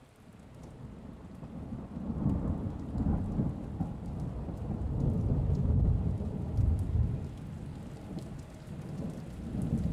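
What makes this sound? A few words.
thunderstorm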